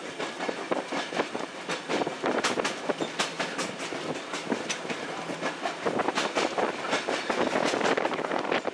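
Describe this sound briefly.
Open-air electric trolley car running along its track: a steady running noise with the wheels clacking irregularly over the rail joints.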